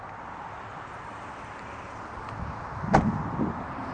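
A car door shut with a single sharp thump about three seconds in, over steady outdoor background noise.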